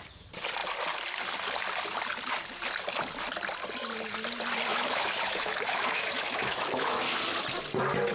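Tap water running from a barrel's faucet into a stainless steel basin, splashing as leafy greens are swished and rinsed in it; the running starts under half a second in. A brief pitched sound rises over the water near the end.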